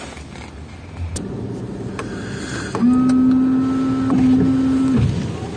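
Ford Fusion's windscreen wiper system running: a steady electric motor whine that starts about three seconds in and cuts off about two seconds later, with a knock partway through.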